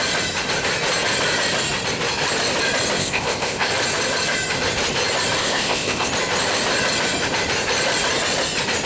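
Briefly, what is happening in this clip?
Freight train of steel coal gondolas rolling past close by. It makes a steady, loud rumble of wheels on rail, with a clickety-clack over the rail joints.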